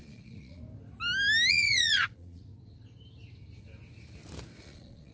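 Ashy drongo giving one loud whistled call about a second long, rising in pitch and dipping at the end. A faint click follows a few seconds later.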